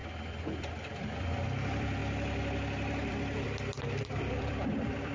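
Car engine idling steadily as the car creeps forward. A few sharp cracks about three and a half seconds in, and one more a second later, are the plastic toy jeep breaking under the tyre.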